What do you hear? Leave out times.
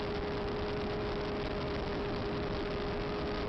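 Onboard sound of a Yamaha FZR400's inline-four engine running hard at a steady high pitch under racing load, with a constant rush of wind over the microphone.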